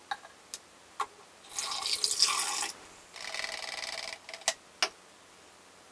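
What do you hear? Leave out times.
Wetting-agent solution from black-and-white film developing poured through a plastic funnel into a graduated cylinder.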